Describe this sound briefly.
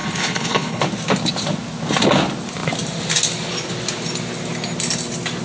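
Kittens playing on a tile floor: scattered light taps and scrapes of paws and a toy.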